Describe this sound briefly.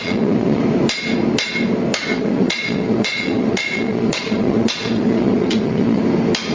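Hand hammer forging a red-hot steel sword blade on an anvil.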